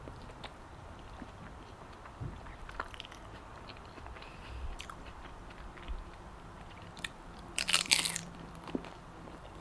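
Close-up eating sounds: chewing with scattered small wet clicks, then a loud crisp crunch about seven and a half seconds in, a bite into fried siomai dipped in sauce.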